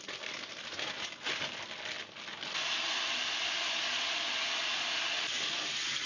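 Plastic zip-top bag crinkling and rustling as it is handled. About two and a half seconds in, the kitchen faucet comes on and water runs steadily into a stainless-steel sink.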